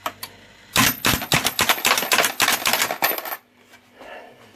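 Coin payout mechanism of a restored Gunter Wulff Bingolett wall machine paying out 20p coins. About a second in, a rapid run of mechanical clicks and coin clatter starts, and it stops suddenly about two and a half seconds later. This is the full £1.60 payout, the sign that the machine's new payout cam works.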